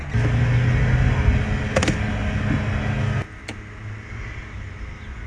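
A motor vehicle engine running on a residential street, a steady low hum with a couple of sharp clicks about one and a half seconds in. About three seconds in it cuts off abruptly to quieter outdoor street ambience.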